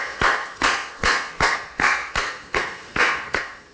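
A single pair of hands clapping in a slow, steady rhythm, about two and a half claps a second, with a reverberant tail after each clap. The claps stop a little before the end.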